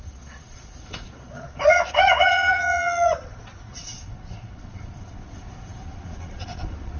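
A loud drawn-out animal call about one and a half seconds in, lasting about a second and a half: it starts in short broken notes, then holds one slightly falling pitch and cuts off.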